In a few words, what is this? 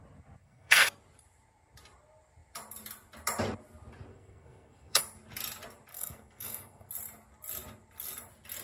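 ratchet wrench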